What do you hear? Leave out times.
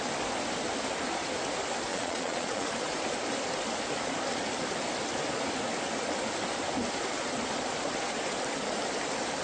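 Steady rushing noise with no change in level.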